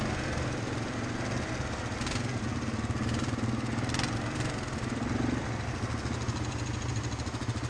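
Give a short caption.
ATV engine running at a steady, moderate throttle while riding a rough dirt trail, its pitch wavering a little with the throttle. A few short, sharp knocks come through it from the machine jolting over bumps.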